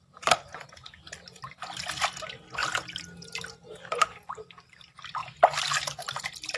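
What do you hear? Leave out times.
Water sloshing, splashing and dripping as whole fish are rubbed and rinsed by hand in a plastic basin.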